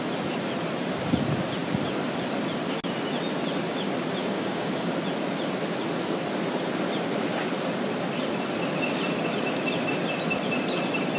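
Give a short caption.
Steady rush of river water.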